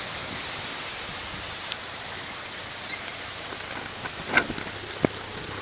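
Steady seaside hiss of gentle surf and wind at the water's edge, with a couple of short, sharp sounds about four and a half and five seconds in.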